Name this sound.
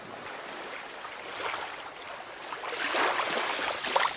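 water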